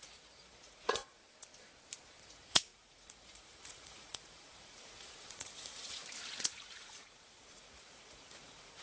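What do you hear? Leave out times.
Outdoor cooking over a wood fire: scattered sharp clicks and crackles from the burning firewood and knocks and scrapes from a metal wok being set down and handled.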